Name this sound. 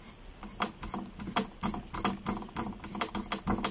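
paintbrush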